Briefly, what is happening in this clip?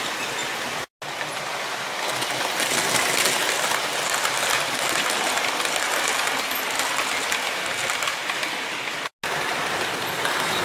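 OO gauge model train running on the track: a steady noisy sound of wheels rolling on the rails.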